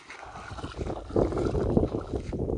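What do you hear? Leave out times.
Water splashing unevenly around the legs of a German Shepherd wading through shallow water, over wind noise on the microphone.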